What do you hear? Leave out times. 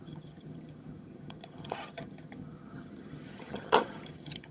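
Plastic anti-static bag rustling and crinkling as a laptop RAM stick is worked out of it, with a few sharp ticks spread through.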